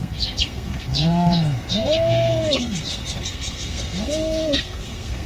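Two feral cats in a fighting standoff giving low, drawn-out yowls that rise and fall, four short ones in a row. Small birds chirp faintly.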